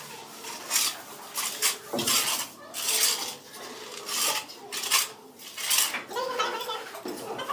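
Hand float rasping over fresh cement plaster in repeated irregular strokes, about one a second, as the plaster on the underside of an arch is rubbed smooth.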